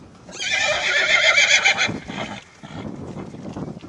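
A horse whinnies once, a loud wavering call of about a second and a half that fades out, followed by softer hoofbeats on soft ground.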